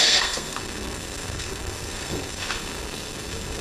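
Aluminium beer can opened by its pull tab: a short, loud hiss of escaping carbonation right at the start, then only faint handling ticks.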